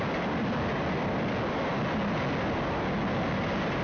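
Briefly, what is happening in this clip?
Intermodal freight train cars rolling past on the rails: a loud, steady rush and rumble of wheels on track.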